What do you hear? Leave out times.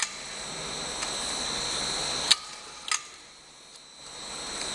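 A small benchtop stick-label machine running.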